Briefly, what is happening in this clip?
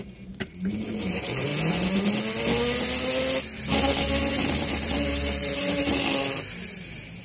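Small handheld rotary tool with a fine bit grinding the aluminium of a scooter engine crankcase, scuffing the surface so filler will grip.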